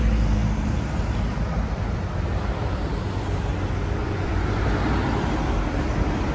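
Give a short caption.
Road traffic passing on a city street.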